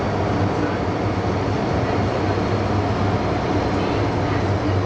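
Steady running noise heard inside an MTR Island Line subway car as the train travels through the tunnel, with the wheels and traction equipment giving an even hum and no distinct events.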